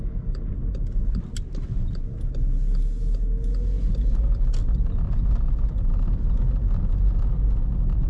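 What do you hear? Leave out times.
Inside the cabin of a 2010 Skoda Fabia II, its 1.6 TDI four-cylinder diesel runs at low city speed. A steady low rumble of tyres on a wet, cobbled street goes with it.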